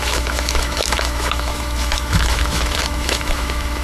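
Yellow padded paper mailer envelope being handled and worked open by hand: irregular crinkling and rustling of the paper with scattered sharp crackles.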